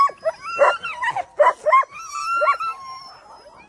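Sled huskies yelping and howling together, many high calls overlapping and sliding up and down in pitch, dying down near the end.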